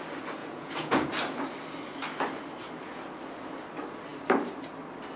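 A few short knocks and thuds, about a second and a half, two and a half and four and a half seconds in, with soft rustling as a folder and papers are handled on a table, over a low steady hum.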